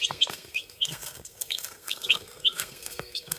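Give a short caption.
A brood of newly hatched chicks peeping.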